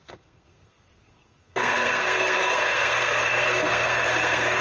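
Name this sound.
lathe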